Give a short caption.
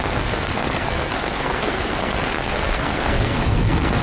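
Steady rain falling.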